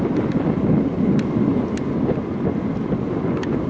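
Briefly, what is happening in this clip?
Wind buffeting the microphone: a steady, fluctuating low rumbling rush.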